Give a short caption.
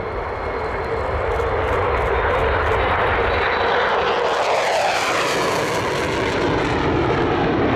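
F-16 fighter jet's engine running at high power: a loud, continuous jet rush.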